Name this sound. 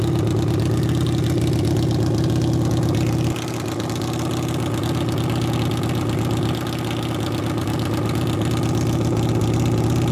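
motorcycle engine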